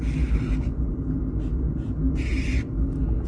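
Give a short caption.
A felt-tip marker scratching across sketchbook paper in quick, repeated back-and-forth strokes as an area is filled with colour, over a steady low hum.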